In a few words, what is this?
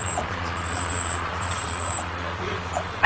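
dog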